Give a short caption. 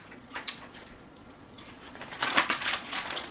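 Close-miked eating sounds.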